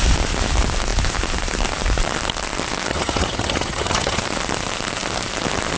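Heavy hurricane rain falling steadily, with many drops ticking on an umbrella held over the microphone. A single sharp click about two seconds in, where the sound drops a little.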